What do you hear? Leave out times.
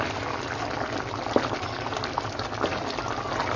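Coconut curry sauce bubbling steadily in a pan on the stove, a constant patter of many small bubble pops.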